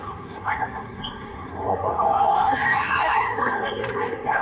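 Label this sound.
child voice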